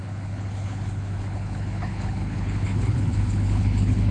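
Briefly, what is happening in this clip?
Toyota Tacoma pickup's engine running and revving as it climbs a loose dirt slope, the pitch stepping up a few times.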